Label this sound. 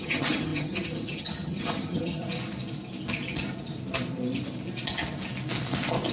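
spoon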